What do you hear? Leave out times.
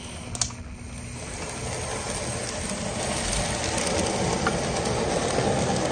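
Märklin Z-scale ETA 150 railcar model running on its track: a faint, fine rattle of its tiny motor and wheels on the rails.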